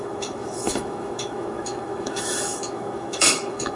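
Tektronix 475 oscilloscope's rotary TIME/DIV switch clicking through its detents: a series of faint clicks about every half second, then one louder click a little before the end.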